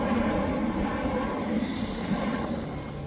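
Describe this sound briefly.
Twin-engine business jet climbing away after takeoff, its engine whine falling in pitch as it recedes.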